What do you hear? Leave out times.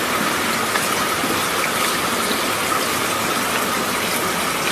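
Steady rain falling at night onto a wet paved platform and its puddles: an even hiss of rain with many small drop ticks through it.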